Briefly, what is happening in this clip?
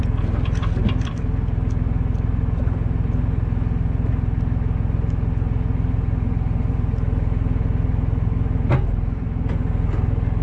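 Valtra A93 tractor's four-cylinder diesel engine running at a steady pitch, with a few sharp knocks and clicks.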